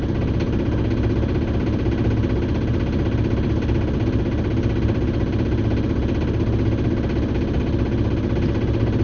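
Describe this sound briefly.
A Shipman 28 sailboat's auxiliary engine running steadily under way at constant revs, a steady drone with no change in pitch.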